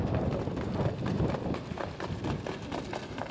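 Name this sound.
horse hooves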